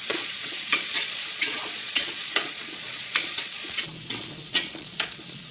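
Sliced onions and whole spices sizzling in hot oil in an aluminium pressure cooker. A metal spatula stirs them, clicking and scraping irregularly against the pot.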